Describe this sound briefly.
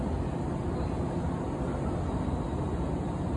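A yellow JR West electric train at a covered station platform, giving a steady low rumble and hum from its running equipment.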